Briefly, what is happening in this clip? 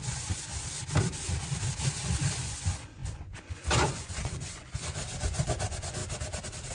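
A scrubbing sponge rubbing hard back and forth over the enamel floor and walls of an oven, a rough scouring sound.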